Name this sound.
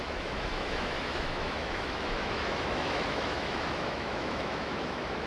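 sea waves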